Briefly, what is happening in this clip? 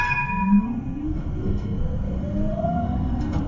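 Amsterdam tram pulling away from a stop.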